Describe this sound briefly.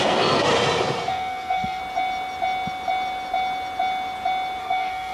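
Container wagons of a freight train passing close by, the wheels clattering over rail joints in a quick, even rhythm.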